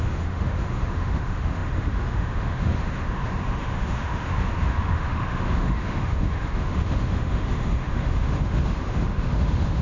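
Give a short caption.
Steady road and engine noise of a car cruising on a highway, heard from inside the moving car.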